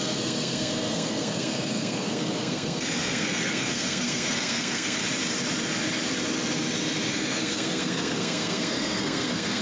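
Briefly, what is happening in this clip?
Steady jet-turbine noise.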